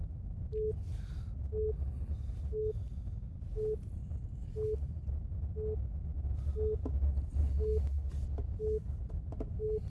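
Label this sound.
UPS alarm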